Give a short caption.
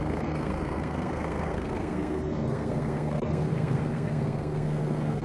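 Eurocopter EC145 helicopter's twin turbine engines and main rotor running steadily close by: a loud, constant rotor noise with a steady engine hum under it.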